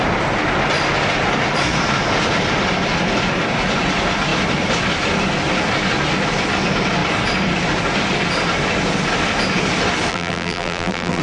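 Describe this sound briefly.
Automatic car wash running.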